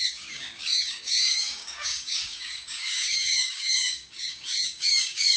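Many caged parrots squawking and screeching over one another, a continuous din of shrill calls.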